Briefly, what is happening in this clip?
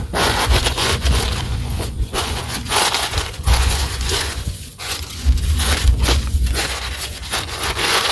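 A wrapping of large leaves being pulled open by hand, layer after layer: irregular crinkling and tearing rustles.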